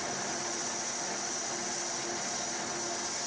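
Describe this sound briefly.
Small bench lathe running with its tool facing a cast iron backing plate: a steady motor whine over the cutting noise.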